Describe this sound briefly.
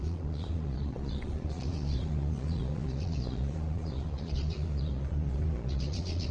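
Small birds chirping repeatedly, with short quick trills, over a steady low rumble.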